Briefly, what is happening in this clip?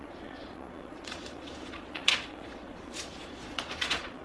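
Pages of a Bible being turned by hand: a string of short, soft paper rustles and flicks at irregular intervals.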